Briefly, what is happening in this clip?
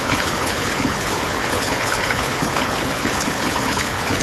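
Heavy, steady rain falling on open grass, fields and trees: a constant hiss dotted with the ticks of individual drops.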